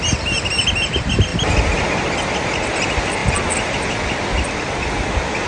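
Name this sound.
bird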